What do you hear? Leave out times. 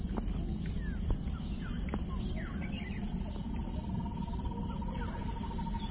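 Steady high-pitched insect chorus, crickets shrilling without a break.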